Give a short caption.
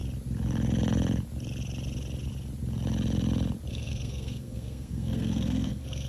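F2 Savannah cat purring loudly while asleep.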